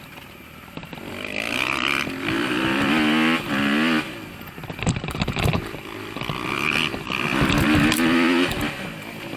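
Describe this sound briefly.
Motocross dirt bike engine running hard, its pitch repeatedly rising under throttle and dropping back as the rider backs off, with sharp knocks and rattles from the bike on the rough dirt track.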